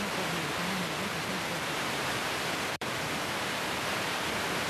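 FM radio static: steady hiss from a phone's FM tuner between stations, with a faint voice from a weak station showing through for the first two seconds or so. The hiss cuts out for an instant about three seconds in as the tuner steps to the next frequency.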